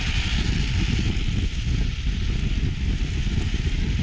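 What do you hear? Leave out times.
Drift trikes rolling and sliding downhill on asphalt: a steady hiss from the hard plastic-sleeved rear wheels on the road, with wind rumbling over the microphone.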